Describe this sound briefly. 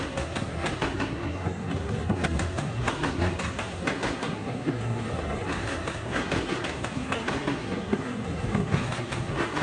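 Freight train of autorack cars rolling past close by, steel wheels clacking rhythmically over the rails in a loud, continuous clatter. A few brief high-pitched tones rise above it.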